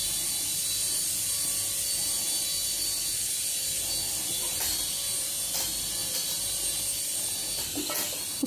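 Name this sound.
toy motor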